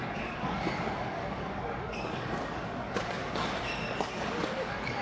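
Badminton being played in a large, echoing indoor hall: sharp racket-on-shuttlecock hits, three of them about a second apart in the second half, over shoe squeaks on the court and a steady background of voices.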